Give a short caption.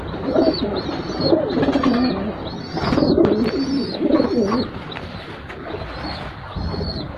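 Domestic pigeons cooing in a loft.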